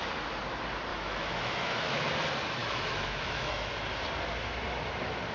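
Steady road traffic noise, swelling as a vehicle passes about one and a half to two and a half seconds in.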